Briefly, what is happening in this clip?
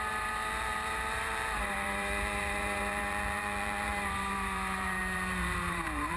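1999 Yamaha R6's inline-four engine revving hard on track, its note rising and falling in long sweeps through the corners and straights, with several sharp breaks in pitch at gear changes.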